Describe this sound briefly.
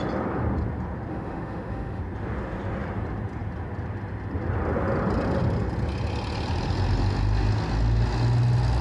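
Arcade & Attica Railroad freight train working the junction: railcars rolling.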